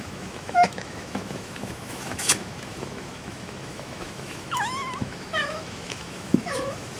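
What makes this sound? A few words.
kitten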